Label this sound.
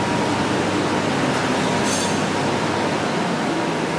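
chafing dish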